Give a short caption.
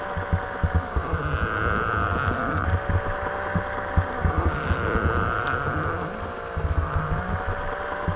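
Motorized baby doll moving: its small electric motor and gears whir while the plastic body creaks and clicks.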